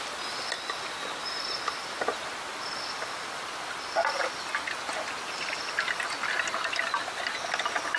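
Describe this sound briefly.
Metal utensil clinking and scraping against metal camp cookware in quick runs of ticks as food is scraped into the pot, over the steady rush of a river.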